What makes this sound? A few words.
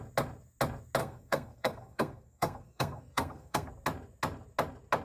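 wood striking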